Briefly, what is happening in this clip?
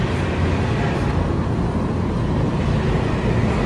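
A steady low rumble of outdoor background noise, even throughout, with no distinct events.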